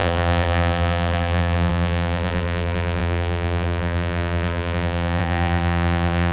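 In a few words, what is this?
skid steer engine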